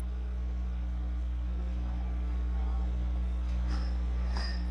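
A loud, steady low electrical hum with a buzz: mains hum in the microphone and sound-system feed. There are a couple of faint clicks near the end.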